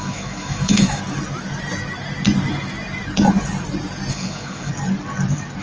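Computer mouse clicks: a quick double click about half a second in, then two single clicks a second or so apart, over faint low background hum.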